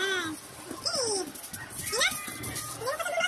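A run of short, high-pitched wordless calls, each sweeping up and down in pitch, about two a second, with a brief hiss about a second in.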